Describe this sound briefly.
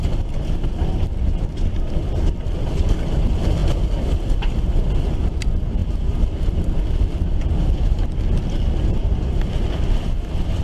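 Tornado winds roaring around a house, heard through a home camera's microphone with heavy wind buffeting.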